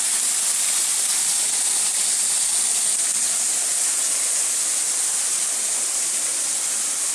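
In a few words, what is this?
waterfall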